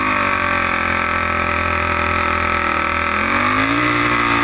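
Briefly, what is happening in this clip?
Polaris Outlaw 500 quad's single-cylinder four-stroke engine running under way on a dirt trail, its revs rising and falling with the throttle.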